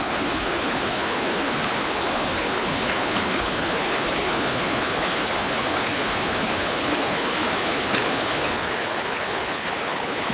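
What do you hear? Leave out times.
Steady rush of flowing river water.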